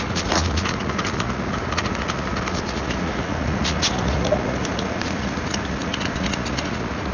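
Light metallic clicks and taps of a ring spanner working the handlebar stem bolt of a child's bicycle, with one sharper click about half a second in. A steady low hum runs underneath.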